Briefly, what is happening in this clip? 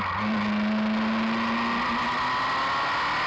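Suzuki Inazuma 750's inline-four engine, its carburettors freshly adjusted, pulling on the move.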